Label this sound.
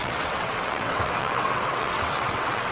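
bird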